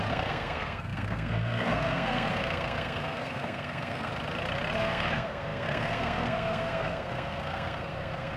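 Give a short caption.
Kubota L4708 tractor's diesel engine working under load as it pushes and levels soil, its pitch wavering up and down as the load changes.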